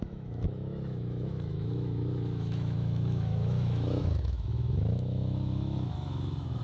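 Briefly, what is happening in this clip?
Enduro motorcycle engines on a dirt trail.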